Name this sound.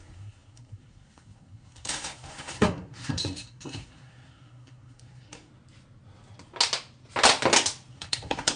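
objects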